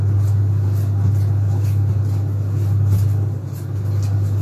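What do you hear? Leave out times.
A steady low hum.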